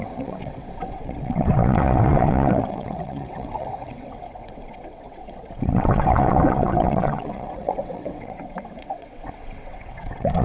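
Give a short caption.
Scuba diver's exhaled air bubbling out of the regulator underwater in a steady breathing rhythm.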